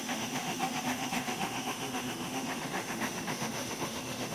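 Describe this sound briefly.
Butane torch burning with a steady hiss, its flame played over wet poured acrylic paint to pop air bubbles.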